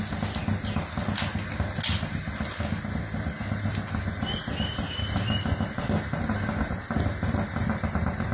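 Hand-operated idiyappam (string hopper) press being worked as rice-flour dough is pushed out through its die: a low grinding with many soft clicks, and one sharper click a little over one and a half seconds in.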